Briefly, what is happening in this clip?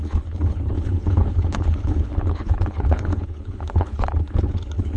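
Mountain bike rolling fast down a dirt singletrack: wind buffeting the camera microphone as a steady low rumble, over constant rattling and knocking from the knobby tyres and bike going over bumps and stones.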